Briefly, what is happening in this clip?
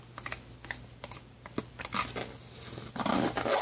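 A butter knife slicing a stick of butter and dropping the pieces into a plastic mixing bowl of flour: scattered small clicks and taps.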